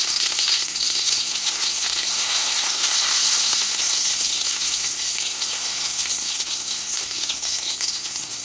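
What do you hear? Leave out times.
Beef-mince chapli kebabs sizzling as they shallow-fry in a little oil in a frying pan.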